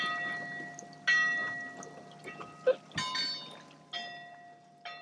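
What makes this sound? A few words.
buoy bell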